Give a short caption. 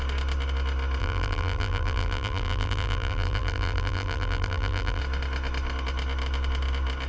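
Dirt bike engine idling steadily.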